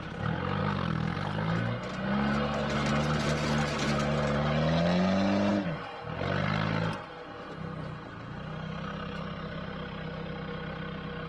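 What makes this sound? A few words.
diesel engine exhaust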